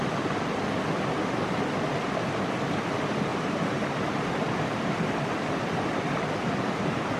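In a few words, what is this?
stream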